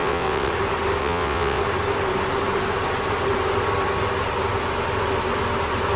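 Ship's engine-room machinery running steadily, electric-motor pump units among it: a constant noise with a steady hum running through it.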